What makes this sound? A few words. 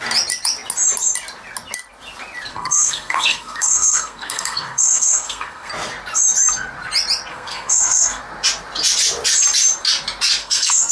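bird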